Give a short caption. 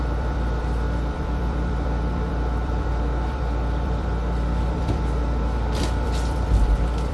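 A steady low hum.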